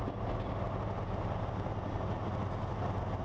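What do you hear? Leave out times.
Diesel locomotive running steadily at close range, a low, even drone.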